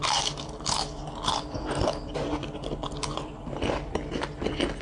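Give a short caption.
Close-miked mouth sounds of eating.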